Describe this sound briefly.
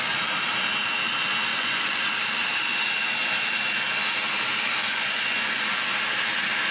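Business jet engines whining steadily.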